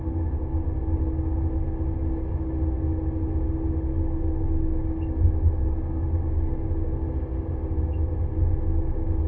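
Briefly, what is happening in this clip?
Steady drone of a Pellenc Optimum grape harvester at work, heard from inside its cab as it harvests along a vine row, with a low engine hum and a steady mechanical tone that holds at an even level.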